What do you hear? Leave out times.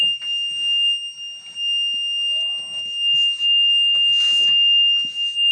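Fire truck cab's warning buzzer sounding one steady, high-pitched tone without a break, with a few faint clicks and knocks from the controls underneath.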